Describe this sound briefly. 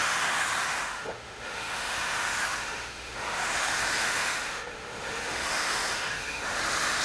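Frisco 1630, a 2-10-0 steam locomotive, starting away slowly with its cylinder cocks blowing.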